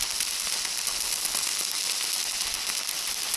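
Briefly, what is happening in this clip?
Stick (MMA) welding arc burning continuously: a steady, dense crackle and hiss from the electrode rod that never breaks off.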